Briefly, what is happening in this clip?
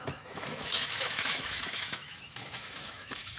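Footsteps and rustling on dry grass and bare ground.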